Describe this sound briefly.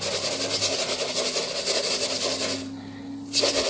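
Small superworms shaken in a clear plastic cup, scraping and rattling against the plastic in three bursts of rasping.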